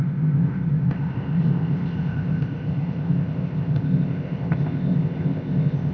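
Steady low drone inside the cabin of a Boeing 737-800 jet airliner: engine and airflow noise holding an even pitch, with a few small clicks near the end.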